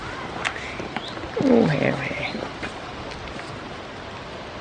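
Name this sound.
bird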